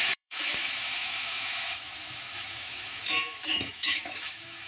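Onion, mushrooms and garlic sizzling in hot oil in a stainless steel frying pan, with a steady hiss that cuts out briefly near the start. A little past the middle, a metal slotted spatula knocks and scrapes against the pan a few times as the vegetables are stirred.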